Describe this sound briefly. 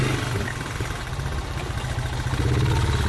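ATV engine running as the quad is ridden along a dirt trail, its pitch rising and falling over and over as the throttle opens and eases.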